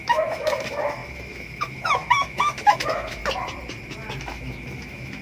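Puppies whimpering and yipping in a string of short, high-pitched cries, with a faint steady high tone behind them.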